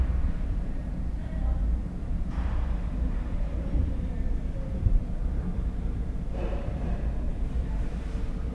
Bolton Hill, Baltimore, MD, USA - Stairway to Narnia
A well known stairwell in Fox Building.
25 September 2016